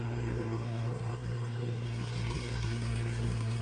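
Car engine running, with a steady low drone.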